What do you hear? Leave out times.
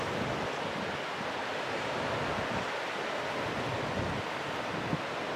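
Steady rushing noise with a gusty low rumble of wind on the microphone.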